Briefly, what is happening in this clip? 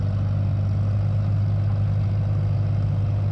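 Antique Farmall tractor engine running hard under load, pulling a weight-transfer sled.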